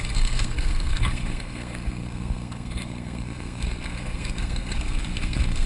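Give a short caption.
Mountain bike descending a dirt singletrack: a steady rumble of wind and tyres on dirt, with the bike's frame and chain rattling and knocking over bumps. It grows louder in several rough stretches.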